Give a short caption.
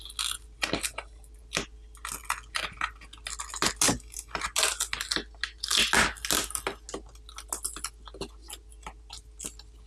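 Plastic pry pick working under a smartphone's glued plastic backplate: irregular clicks, crackles and tearing as the thick adhesive underneath lets go.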